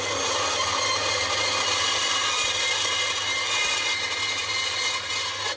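Bandsaw blade cutting through sheet aluminium, a steady rasping noise as the plate is fed along the line, which cuts off suddenly near the end.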